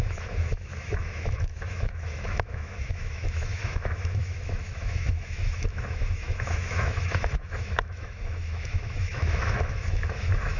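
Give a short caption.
Wind buffeting the microphone of an action camera mounted on a windsurf rig: a steady heavy rumble, with water rushing and splashing under the board as it sails at speed.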